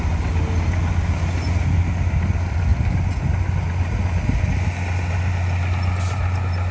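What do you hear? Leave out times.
Heavy diesel earthmoving machinery running steadily with a low engine hum.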